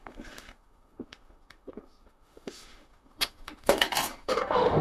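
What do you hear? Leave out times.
A man gulping and slurping beer from a can pierced low on its side.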